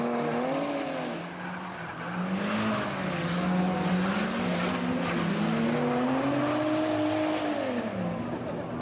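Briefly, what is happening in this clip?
Drift cars' engines revving up and down over and over as they slide through a coned course, with tyres squealing.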